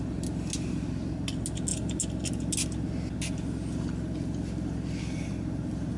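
Valentino Donna Born in Roma perfume atomizer spritzed several times in quick succession, short hissing sprays in the first half, over a steady low hum inside the car.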